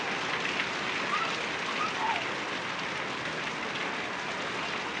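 Heavy rain falling steadily on a paved street.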